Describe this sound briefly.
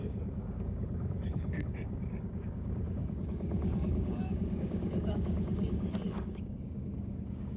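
A sailing yacht's inboard engine running steadily under way, a low even hum.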